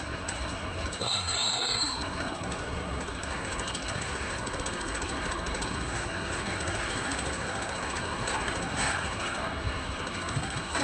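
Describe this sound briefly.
Mobile boat hoist (travel lift) on the move with a sailboat hanging in its slings.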